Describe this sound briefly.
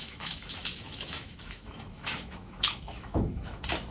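Close-up eating sounds: a person chewing a lettuce-wrapped mouthful of spicy raw-shrimp salad.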